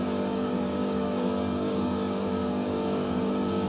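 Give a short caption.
Aston Martin DBS Superleggera's 5.2-litre twin-turbocharged V12 pulling hard at close to 200 mph, heard from the cabin over heavy wind and tyre noise.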